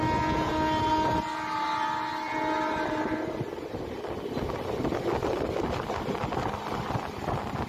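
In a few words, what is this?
train horn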